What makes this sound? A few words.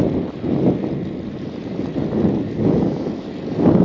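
wind noise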